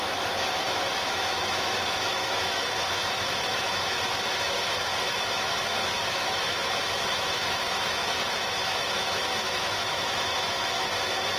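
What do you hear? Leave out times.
Monarch 10EE toolroom lathe running: a steady, even motor whir with a whine and hiss, unchanging in level.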